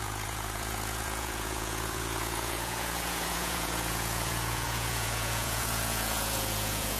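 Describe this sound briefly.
HMT 3522 tractor's diesel engine running under load, pulling a fully loaded trolley through soft ploughed ground.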